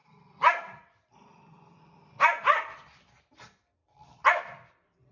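Dogs playing: low growling in stretches, broken by four sharp barks, one about half a second in, two in quick succession near the middle, and one more near the end.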